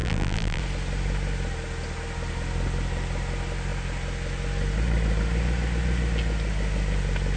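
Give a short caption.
Mercedes-Benz C63 AMG estate's V8 exhaust heard right at the tailpipes.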